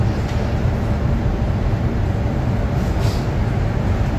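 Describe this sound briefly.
Steady low rumble of laboratory ventilation running.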